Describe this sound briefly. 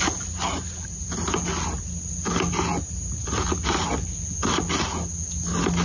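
Small knife cutting an onion on a wooden cutting board.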